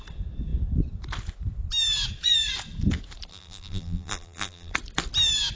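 Red-bellied woodpecker giving its short rolling churr call in three bouts: one note at the start, two about two seconds in, and two more near the end. Sharp taps and low thumps of birds pecking and shuffling on the peanut-filled feeder tray sound in between.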